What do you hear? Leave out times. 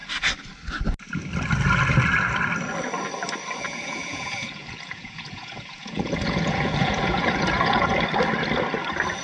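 Scuba diver breathing through a regulator underwater.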